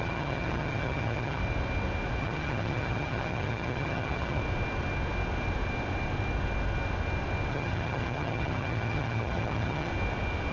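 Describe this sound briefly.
Steady fan and equipment noise in the powered-up flight deck of a Boeing 747, the NASA Shuttle Carrier Aircraft: an even rush of air over a low hum, with a constant high whine.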